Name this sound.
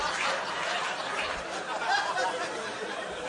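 audience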